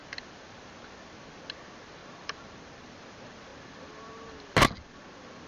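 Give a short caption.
Scattered sharp clicks and knocks.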